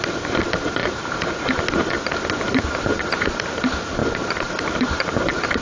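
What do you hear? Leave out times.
Footsteps and brushing through dry leaf litter and undergrowth: a dense run of irregular crackles and scratches, with a faint steady high tone underneath.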